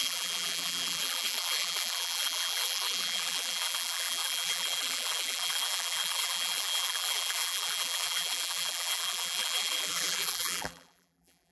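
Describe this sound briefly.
Air-acetylene turbo torch with a big tip burning with a steady, loud hiss as it heats a copper pipe fitting for soldering.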